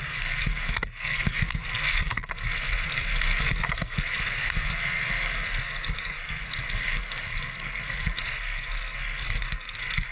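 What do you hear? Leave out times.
Mountain bike ridden fast down a dirt trail: heavy wind rumble on the microphone over the hiss of tyres on loose dirt and a constant rattle of the bike.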